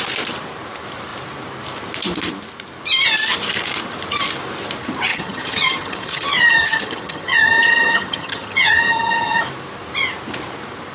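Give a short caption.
A cat meowing again and again, begging for the chicken being eaten.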